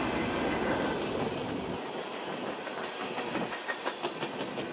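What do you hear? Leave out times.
Empty coal hopper cars rolling past, their steel wheels rumbling steadily on the rail, with runs of rhythmic clicking as the wheels cross rail joints.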